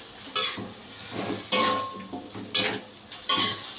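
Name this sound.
wok stirring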